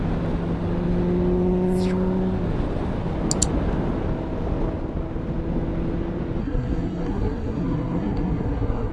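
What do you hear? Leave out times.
Yamaha Lander 250 single-cylinder motorcycle engine running on the road, under a heavy, steady rush of wind noise.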